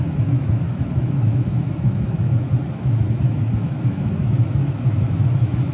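Steady ocean surf washing on the beach under a fluttering low rumble of wind buffeting the microphone.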